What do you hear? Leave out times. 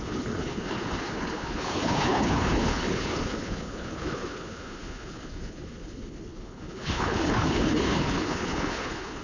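Small sea waves breaking and washing up a beach, swelling and receding in about four surges.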